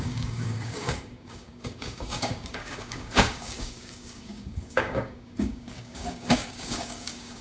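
Knife cutting through packing tape on a large cardboard box, then the cardboard being lifted and handled, with a few sharp knocks and taps.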